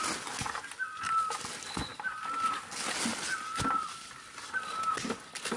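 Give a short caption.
A long wooden digging pole striking into soil around a bamboo shoot.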